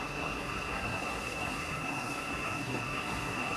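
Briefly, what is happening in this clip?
Pen-turning lathe running steadily at speed, a constant motor hum with a high steady whine, during the CA glue finishing of the holly pen blanks.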